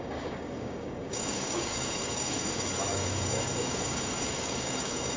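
Cabin of a Taiwan Railway EMU800 electric train standing still at a platform: a steady low hum, then about a second in, a louder electrical buzz with a high whine switches on abruptly and holds steady.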